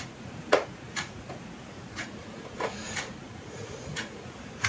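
Battery quartz wall-clock movement ticking faintly, about once a second, with a few extra clicks in between from the movement being handled.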